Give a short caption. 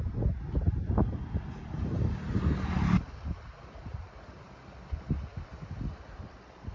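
Outdoor ambience from several short phone-recorded clips, mostly wind buffeting the microphone in uneven gusts.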